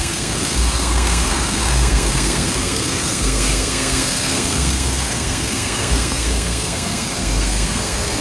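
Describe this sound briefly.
Washworld Razor touchless car wash spraying a vehicle.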